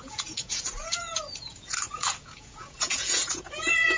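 A cat meowing twice, short calls that rise and fall in pitch, one about a second in and a longer one near the end. Between them are the small wet clicks and smacks of someone chewing food eaten by hand.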